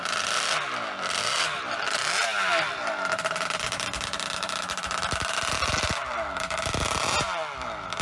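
Motorcycle engine revving, its pitch rising and falling again and again with throttle blips, the loudest rev near the end.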